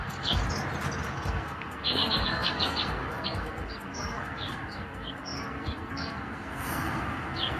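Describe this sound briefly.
Birds chirping faintly: short high chirps scattered throughout.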